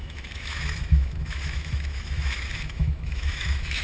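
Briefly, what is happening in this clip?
Axial SCX10 scale RC crawler driving over dry leaf litter, its electric drivetrain running and its tyres crackling through the leaves, over a steady low rumble on the camera's microphone.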